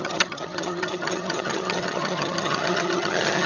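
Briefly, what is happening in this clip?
Electric sewing machine running steadily, its needle stitching a 3D-printed plastic button onto trouser fabric.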